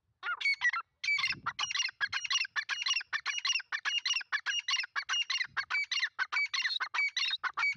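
Grey francolin calling: a loud, fast run of high-pitched notes, repeated over and over without a pause, beginning about half a second in.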